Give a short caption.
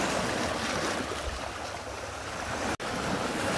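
Sea surf washing and breaking over shore rocks, with wind buffeting the microphone.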